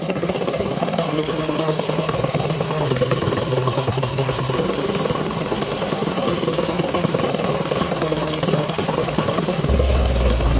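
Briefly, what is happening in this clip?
Yamaha four-stroke motocross bike kicked over, its engine catching suddenly and running steadily through a new FMF Powercore 4 slip-on exhaust.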